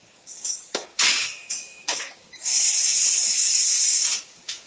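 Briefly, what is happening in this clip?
Automatic carton top-sealing machine working: a quick series of short hisses and clacks.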